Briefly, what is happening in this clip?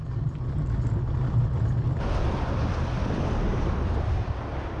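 Kayak cart wheels rolling over rough asphalt, a steady low rumble.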